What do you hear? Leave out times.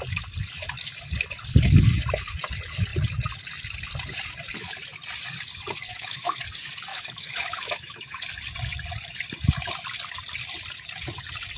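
Shallow water running and splashing steadily through a gap in a mud bank beside bamboo-slat fish traps, with small fish splashing in the flow.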